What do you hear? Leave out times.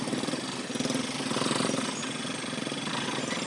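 Street traffic noise: motorbike and autorickshaw engines running and passing.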